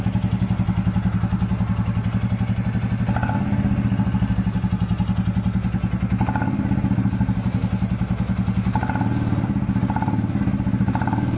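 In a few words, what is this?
motorcycle exhaust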